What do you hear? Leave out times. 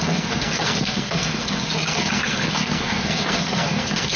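Tamarind being squeezed by hand in water in a small steel bowl: irregular small wet squishes, drips and light clicks against the bowl, over a steady low hum.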